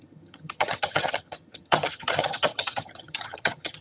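Typing on a computer keyboard: quick runs of key clicks, one about a second in and a longer one from about two seconds to nearly four.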